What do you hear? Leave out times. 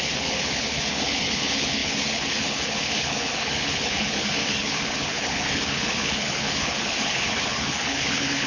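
A flat surface cleaner's spinning water jets hiss steadily against block paving, over the constant running of a pressure washer's engine.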